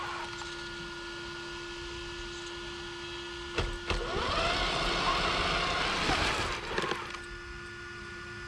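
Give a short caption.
Electric motor of a radio-controlled model car whining as it spins down.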